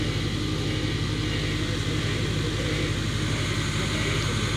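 Fire engine's diesel engine idling with a steady low rumble.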